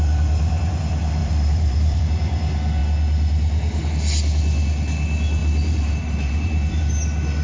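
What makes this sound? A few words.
freight train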